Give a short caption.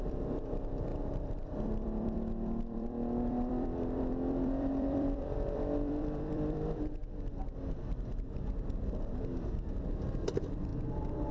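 Aston Martin Rapide's V12 engine heard from inside the cabin while driven hard on a track.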